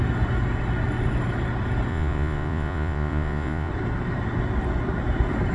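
Steady low rumble with a constant low hum, like a running engine; no bird calls stand out.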